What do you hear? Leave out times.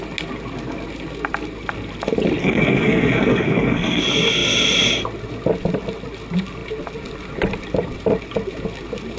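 Muffled underwater sound picked up through a camera housing.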